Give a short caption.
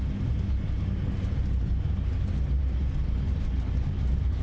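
Vauxhall Astra GSi rally car's engine running at steady revs, heard from inside the stripped, caged cabin, with road noise mixed in.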